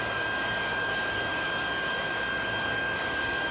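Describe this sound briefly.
Electric forge blower running steadily with a high whine as it blows air into the fire.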